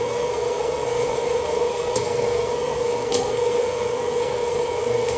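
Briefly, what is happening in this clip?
Electric stand mixer running steadily with an even motor hum as it mixes ground beef.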